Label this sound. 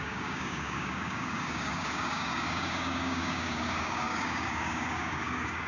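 ambient noise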